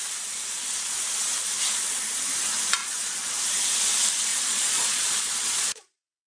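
Beef strips sizzling on a hot plough-disc griddle as the added water fries off, with a metal spatula stirring and scraping now and then in a few short clicks. The sizzle cuts off suddenly near the end.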